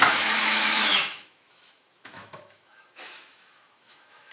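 Cordless drill driving a screw into a pine 2x4, its motor running at speed with a steady whine, then stopping about a second in. A few faint knocks follow.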